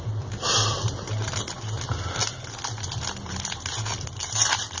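Aluminium foil being crumpled and crinkled by hand: a run of irregular crackles.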